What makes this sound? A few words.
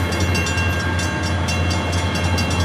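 diesel locomotive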